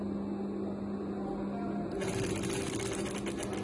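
Sewing machine humming steadily. About halfway through it starts stitching, a rapid even run of the needle as it sews braid trim onto satin.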